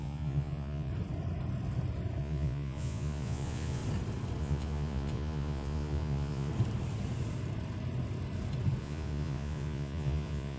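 Steady low rumble of a car driving on a wet road, heard from inside the cabin: engine and tyre noise, with a brief hiss about three seconds in.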